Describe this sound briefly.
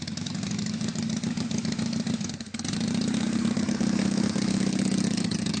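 Harley-Davidson V-twin motorcycle engine running with a steady drone.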